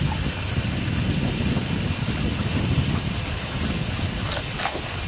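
Steady hiss of water running from a hose onto a fish-cleaning table.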